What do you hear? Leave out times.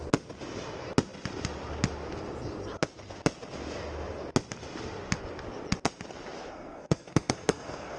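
Aerial fireworks bursting: a long run of sharp bangs and cracks at irregular intervals, some coming in quick clusters.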